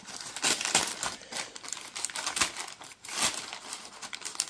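Crinkling, rustling packaging handled in irregular bursts as a parcel of fishing tackle is opened by hand.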